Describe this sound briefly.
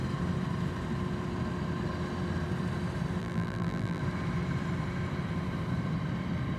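Kubota DC93 combine harvester running steadily as it cuts and threshes rice: the diesel engine and threshing machinery make a loud, continuous drone.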